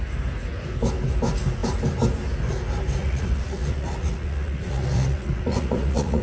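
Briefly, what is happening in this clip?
Faber-Castell colour pastel pencil scratching across Strathmore charcoal paper in many short, repeated strokes, laying in the darker shading of the drawing. A steady low hum runs underneath.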